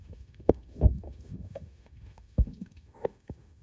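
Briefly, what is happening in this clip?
Scattered knocks and thumps from a knife cutting into a plucked duck carcass and the carcass being handled over a metal pan.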